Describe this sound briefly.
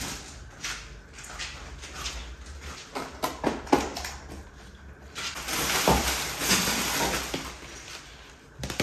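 Plastic food packaging being handled and put away in a kitchen: scattered knocks, clicks and crinkling.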